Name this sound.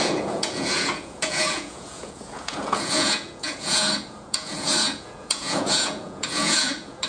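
metal file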